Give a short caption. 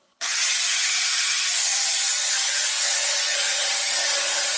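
Corded jigsaw cutting through OSB board, its blade sawing steadily as it is swung around a circle jig.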